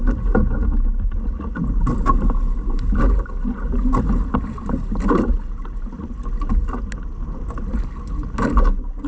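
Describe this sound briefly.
Water sloshing and splashing around a small fishing boat, with irregular knocks and a steady low rumble of wind on the microphone.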